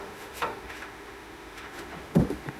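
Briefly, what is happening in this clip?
A cat comes down an aluminium attic ladder with faint paw taps on the rungs.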